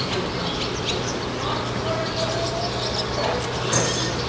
mono-atmo-smkh60
mono fisherman village
fisherman, village, mono